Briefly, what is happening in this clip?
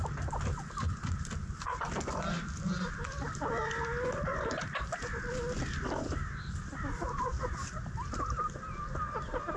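Chickens clucking and calling.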